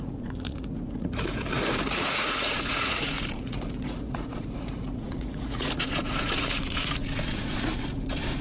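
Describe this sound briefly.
Paper food wrapper rustling and crumpling in the hands, with crunchy chewing.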